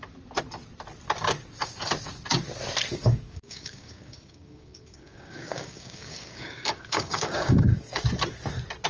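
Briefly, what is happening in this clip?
Car keys jangling and irregular clicking as the ignition key is worked in a cold car whose engine will not start, with no steady cranking heard: the homemade 18650 booster alone cannot supply enough current to turn the starter.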